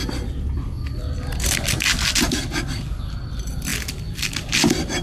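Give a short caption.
Cleaver cutting through a head of cabbage on a wooden chopping block.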